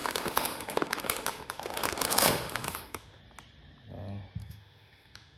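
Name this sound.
plastic packaging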